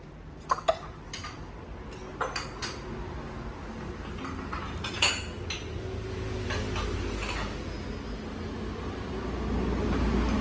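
Ceramic bowls and plates clinking against each other as they are handled and set down, in a scatter of sharp knocks, the loudest two close together about a second in. A low rumble builds toward the end.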